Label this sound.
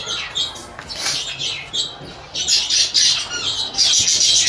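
parrot chick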